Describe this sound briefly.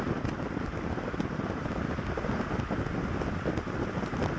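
Wind buffeting the microphone of a camera mounted outside a moving car, mixed with steady tyre noise on a wet road.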